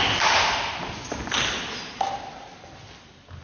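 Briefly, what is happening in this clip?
Table tennis rally: a celluloid/plastic ping-pong ball clicking off the table and the rubber-faced bats in a rapid, irregular run of sharp clicks, each ringing briefly in the echo of a large sports hall.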